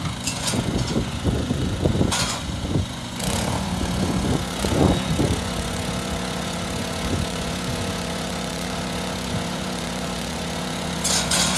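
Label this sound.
tiller engine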